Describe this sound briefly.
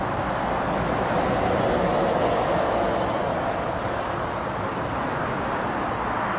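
Steady motorway traffic.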